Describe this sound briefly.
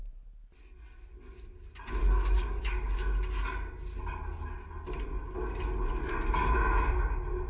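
Bison crowding through a wooden-walled handling chute.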